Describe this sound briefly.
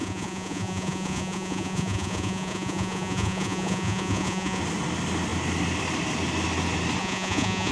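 Kubota rice combine harvester running while it harvests, its diesel engine and threshing works making a steady, loud mechanical din over a pulsing low hum.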